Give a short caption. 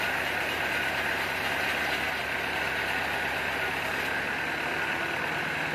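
Vertical band sawmill running steadily as its blade saws through a large log.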